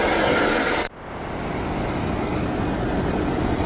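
Airport apron ambience: a steady noise haze of distant aircraft and ground equipment. It cuts off abruptly about a second in and comes back a little quieter.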